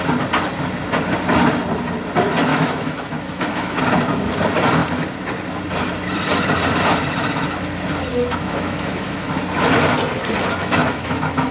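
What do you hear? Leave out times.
A Tata Hitachi 200 Super Plus hydraulic excavator's diesel engine runs steadily under digging load. Frequent irregular clanks and scrapes come from the steel bucket and tracks working against rock and loose stone.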